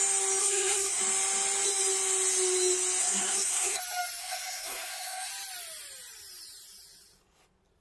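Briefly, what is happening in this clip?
Handheld rotary tool spinning up to a steady high whine and working a small abrasive bit over a copper bowl.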